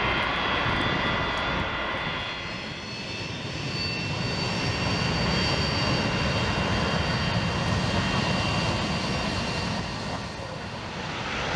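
Boeing 727-214F's three hush-kitted Pratt & Whitney JT8D-17A turbofans at takeoff power during the takeoff roll: a loud, continuous jet roar with a high steady whine over it. The roar dips briefly about two and a half seconds in and again near the end.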